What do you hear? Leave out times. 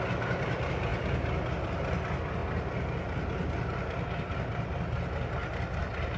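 Class 42 Warship diesel-hydraulic locomotive's engines running as it pulls slowly away, the sound steadily fading with distance.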